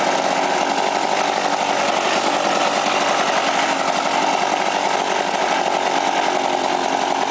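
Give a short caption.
Lawn-Boy 5247 mower's two-stroke engine running while mowing grass.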